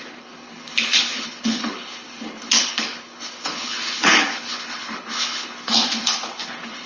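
Hands rubbing and pressing a paper template flat against a snowmobile's rear tunnel: irregular rustling and scraping of paper, with one sharp knock a little over four seconds in, the loudest sound.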